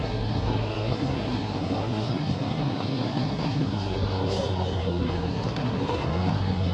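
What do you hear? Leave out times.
Volvo 7700 city bus heard from inside the passenger cabin while driving: a steady low engine drone that swells and eases off several times.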